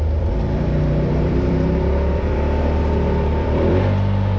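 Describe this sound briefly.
Polaris RZR Pro XP side-by-side engine running under way off-road, its pitch rising and falling as the throttle opens and closes.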